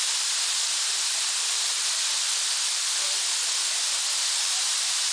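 Waterfall pouring down at close range: a steady, unbroken rush and hiss of falling water and spray.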